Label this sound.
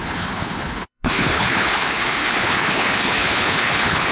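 ocean waves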